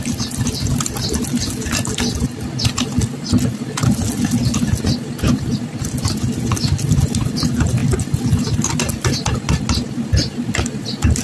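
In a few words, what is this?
whisk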